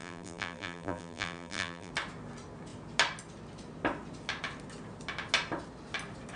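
Knitting needles clicking against each other as a row is purled: light, irregular clicks about three a second, with a couple of louder ones about halfway through.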